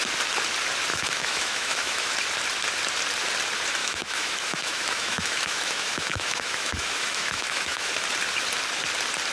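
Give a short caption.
Rain falling steadily.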